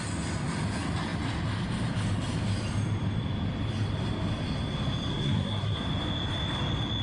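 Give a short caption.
Double-stack intermodal freight cars rolling past with a steady low rumble of wheels on rail.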